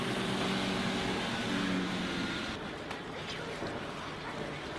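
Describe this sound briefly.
Four Winns H200 bowrider's MerCruiser 4.3-litre V6 sterndrive running at planing speed, heard from the shore with the hull's wash hissing across the water.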